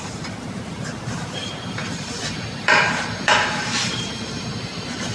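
A small tool clinking against a steel paint tray while paint is scraped out: two sharp metallic clinks about half a second apart, a fainter tap just after.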